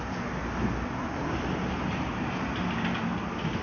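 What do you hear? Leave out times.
Outdoor background noise: wind buffeting the microphone over a low rumble like distant traffic, swelling and easing.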